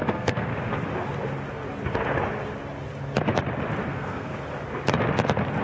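Fireworks bursting overhead: three quick clusters of sharp bangs, near the start, about three seconds in and again about four and a half seconds in, over a continuous background din.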